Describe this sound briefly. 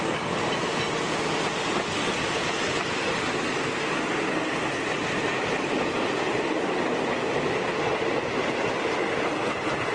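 Alstom AD24C diesel-electric locomotive's engine running as it passes.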